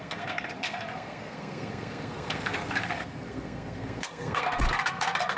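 An empty can knocking and clattering on brick paving stones in scattered clinks, loudest with a heavy knock about four and a half seconds in, over a steady outdoor hiss.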